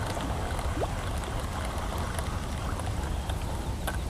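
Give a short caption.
Small fishing boat on calm water.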